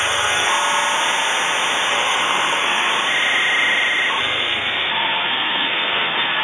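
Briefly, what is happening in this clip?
Shortwave radio receiver static: a steady hiss with several steady whistles at different pitches layered over it, a few of them starting and stopping along the way.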